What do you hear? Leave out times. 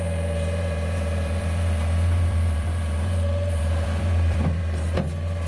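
Bobcat T300 compact track loader's diesel engine running at low idle.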